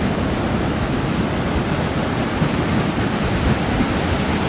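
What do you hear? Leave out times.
Ocean surf breaking and washing up a sandy beach: a steady rush.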